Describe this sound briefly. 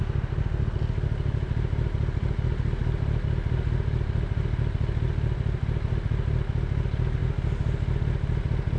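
Kawasaki Ninja ZX-10R's inline-four engine running steadily under way.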